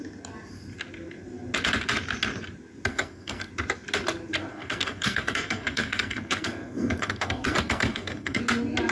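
Computer keyboard typing in quick runs of keystrokes, starting about two seconds in, with a short pause near three seconds.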